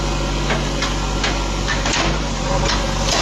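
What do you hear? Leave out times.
JCB backhoe loader's diesel engine running steadily while its backhoe bucket digs, with several spells of knocking and clatter as the bucket strikes and scrapes soil and stones.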